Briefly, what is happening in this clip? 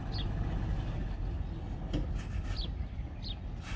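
Heavy earthmoving machine's engine running low and steady.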